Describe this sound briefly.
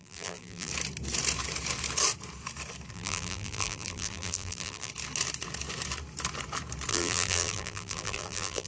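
Wrapping paper being unwrapped by hand, crinkling and rustling on and off, with some tearing.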